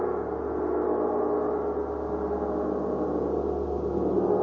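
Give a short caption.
Large hammered gong played continuously with a mallet.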